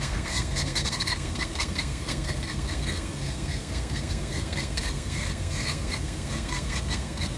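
Small flat paintbrush stroking and dabbing wet gouache onto sketchbook paper: faint, short brushing scrapes, about two or three a second.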